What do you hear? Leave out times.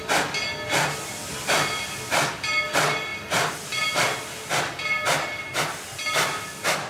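Steam locomotive working toward the listener.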